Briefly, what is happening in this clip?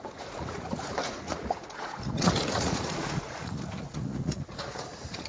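Sea water rushing and splashing along a small sailboat's hull as it rides over rolling swells, with wind buffeting the microphone.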